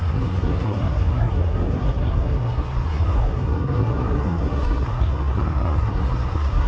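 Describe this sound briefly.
Motorcycle engine running under way with wind rush on the microphone as the bike rides along a road, the engine pulling harder in a couple of stretches.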